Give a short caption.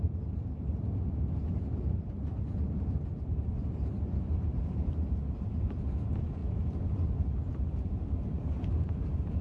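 Steady low cabin rumble of an Airbus A380-841 rolling along the ground after landing.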